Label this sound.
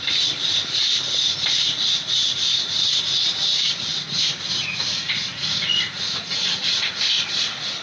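chirping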